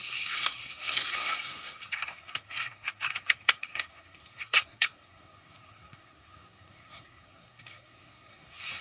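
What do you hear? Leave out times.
Leaves and undergrowth rustling as hands work in the brush close to the ground.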